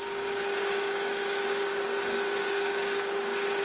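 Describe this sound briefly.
Belt sander running with a steady motor whine while a wooden knife-handle scale is ground against the abrasive belt, a rasping hiss.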